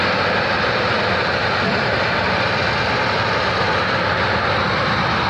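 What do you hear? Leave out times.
Scania V8 diesel truck engine running steadily, heard from inside the cab as the truck moves slowly.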